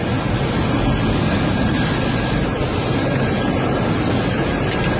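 Steady, loud low rumble of an airliner's engines and rushing air, heard inside the passenger cabin.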